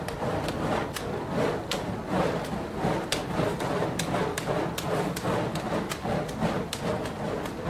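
Juggling fire torches being caught in the hands, giving short sharp knocks roughly two or three times a second at uneven spacing, over a steady background rush.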